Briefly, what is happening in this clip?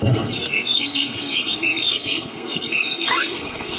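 Newborn puppies squeaking, many short high squeaks as they jostle to nurse.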